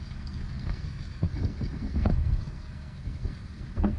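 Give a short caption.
Massey Ferguson tractor pulling a disc harrow through dry soil: the discs crunch and crackle through the clods with scattered clicks over a low engine hum.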